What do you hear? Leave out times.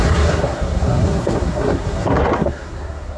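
Car driving on a highway, heard from inside the cabin.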